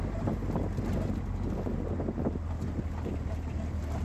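Vehicle driving on a rough dirt mountain road, heard from inside the cabin: a steady low drone from the engine and tyres, with many small knocks and rattles over it.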